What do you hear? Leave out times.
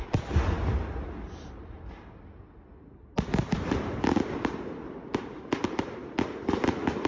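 Aerial display fireworks going off in rapid succession: many sharp bangs of shells and comets bursting overhead, one close on another.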